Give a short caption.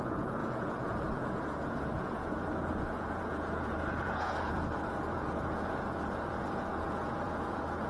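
Road and engine noise heard from inside a moving car's cabin: a steady drone of tyres and drivetrain.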